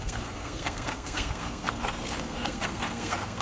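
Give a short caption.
Irregular footsteps and scuffs on hard paving, with rustling and knocks from a handheld phone being carried, over a steady low hum.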